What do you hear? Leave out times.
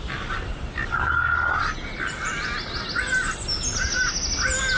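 Songbirds singing outdoors.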